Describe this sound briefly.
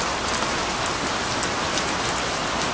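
Steady rain falling, an even hiss with scattered sharp drop ticks.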